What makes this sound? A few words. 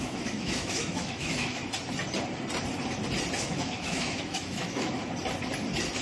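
blow-moulding machine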